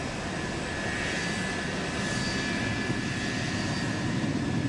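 Jet airliner engines running as the plane passes: a broad rush with a steady high-pitched whine over it.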